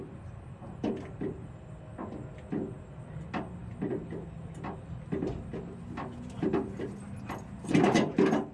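Creaking and knocking of a rubber tire toy turning on its strap under a flatbed trailer. There are scattered creaks, then a loud cluster of them near the end as the dog grabs the tire again.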